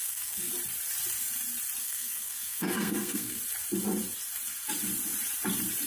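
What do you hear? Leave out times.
Chopped bottle-gourd peel, potato and tomato sizzling in hot oil in a steel kadhai while a spatula stirs and scrapes them in quick strokes.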